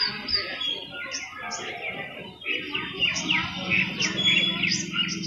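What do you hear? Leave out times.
Small birds chirping in quick, short, repeated notes.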